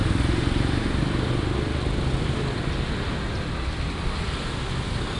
Ln., Sec., Linsen Rd., Huwei Township - At the corner of the road
Fireworks and firecrackers, Traffic sound, Baishatun Matsu Pilgrimage Procession